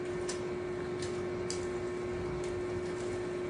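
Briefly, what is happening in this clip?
A steady machine hum on one pitch runs under scattered short clicks and crunches of people eating crisp hard-shell tacos and handling lettuce leaves.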